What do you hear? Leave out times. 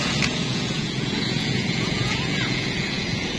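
Steady background din with indistinct voices in it.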